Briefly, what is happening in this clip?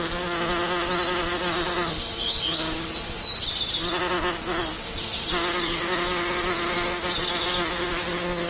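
Bees buzzing, a wavering drone that swells and fades as they pass close, coming and going several times.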